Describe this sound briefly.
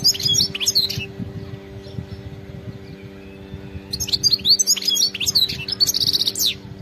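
European goldfinch singing.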